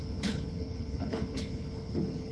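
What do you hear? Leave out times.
Irregular light knocks and scrapes of hand tools spreading fiberglass filler into gaps in a truck bed.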